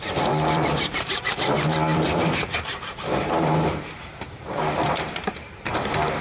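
A white PVC pipe being sawn through by hand, with slow back-and-forth strokes about one every second and a half, each giving a pitched rasping note. A few sharp knocks come near the end as the pipe is handled.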